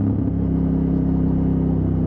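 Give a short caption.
Honda Africa Twin CRF1000L's parallel-twin engine running under way, its pitch rising and falling with the throttle and dropping sharply several times at gear changes.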